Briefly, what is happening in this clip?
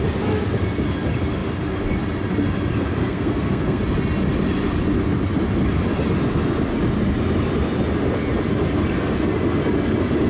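Freight train of mixed cars rolling steadily past, a continuous rumble of steel wheels on rail with regular clicks over the track joints.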